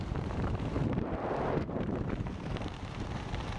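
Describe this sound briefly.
Airflow rushing over a helmet camera's microphone under an open parachute: loud, gusting wind noise that swells and dips.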